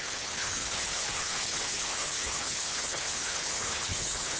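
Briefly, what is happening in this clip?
Heavy downpour in a rain and wind storm: a loud, steady hiss of rain falling on trees, cars and pavement.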